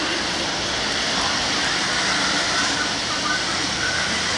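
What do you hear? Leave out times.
Rolls-Royce-powered Boeing 747-200 freighter's four jet engines running as the aircraft moves on the runway.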